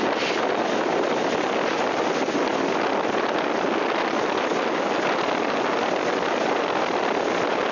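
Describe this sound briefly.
Steady rushing noise of wind and water passing a paddle steamer under way at sea, heard from its deck.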